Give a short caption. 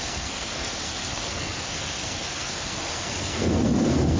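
Heavy downpour hissing steadily, with thunder.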